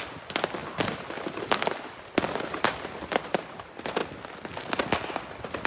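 Many fireworks and firecrackers going off at once: a dense, irregular run of sharp bangs and cracks with no pause, the loudest two near the start and about two seconds in.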